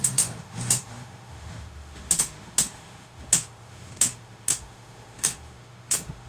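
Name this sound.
spinning top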